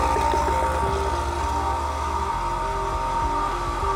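Electric vacuum pump running steadily with a hum and a thin whine, pumping down a vacuum chamber.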